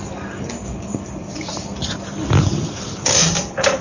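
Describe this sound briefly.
A kitten playing on a tiled floor, making scuffling and scratching noises.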